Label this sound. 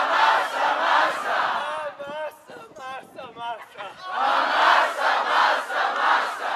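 crowd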